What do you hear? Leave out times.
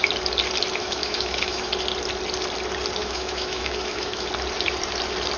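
Spice-rubbed pomfret sizzling and spitting as it goes into hot oil in a frying pan.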